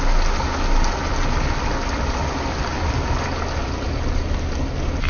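Hot oil and chilli-cornflour masala sizzling steadily in a frying pan as a thick ground onion-tomato-cashew paste is poured in, then stirred with a spatula near the end.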